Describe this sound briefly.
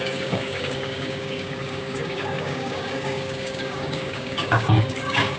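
Water running from a kitchen tap into a steel bowl. A few knocks come through.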